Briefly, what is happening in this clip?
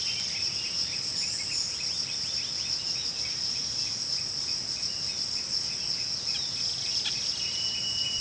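Steady high-pitched insect chorus, with faint bird chirps now and then.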